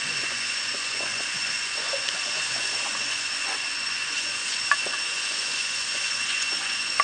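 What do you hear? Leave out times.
Pig liver and morning glory frying in a hot metal pan over a wood fire: a steady sizzling hiss.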